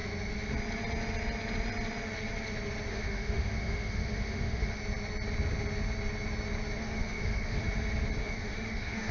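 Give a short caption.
Electric motors and propellers of an FPV model aircraft, whining steadily with slowly drifting pitch as the throttle changes, heard through the aircraft's onboard camera microphone with heavy wind rumble.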